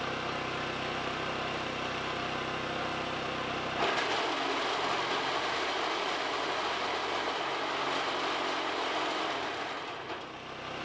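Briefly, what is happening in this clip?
Corded power tool cutting a round hole through a corrugated metal roof panel for a stove pipe.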